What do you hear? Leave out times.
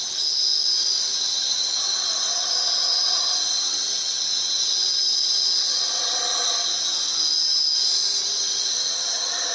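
Night-time tropical insect chorus.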